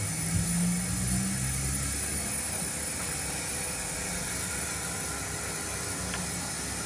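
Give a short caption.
Steam locomotive sound on a model railway, mostly a steady hiss of steam.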